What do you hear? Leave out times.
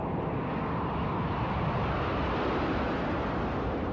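Jet airplane flying over.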